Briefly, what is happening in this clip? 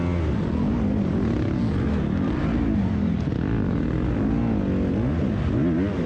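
Kawasaki dirt bike engine heard from on board, revved up and down in short bursts as the bike picks its way slowly through rocks.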